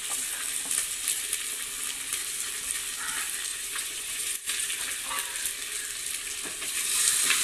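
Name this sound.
frying onions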